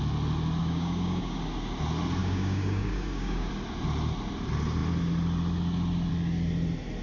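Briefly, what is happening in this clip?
Truck engine revving up and dropping back again and again as the rig truck, bogged down in soft sand, tries to drive out.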